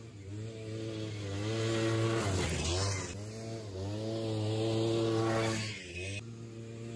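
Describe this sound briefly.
1994 Suzuki LT80 Quadsport's small two-stroke single-cylinder engine revving up and falling back over and over as the quad is ridden, growing louder each time it comes close.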